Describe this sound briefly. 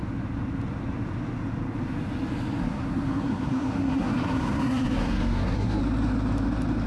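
A road vehicle passing.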